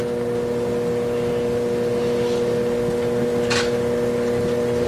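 A steady electrical hum made of several fixed tones over a faint hiss, with one faint click about three and a half seconds in.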